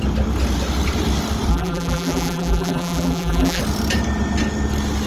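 Small crawler bulldozer's diesel engine running steadily as it pushes a pile of soil.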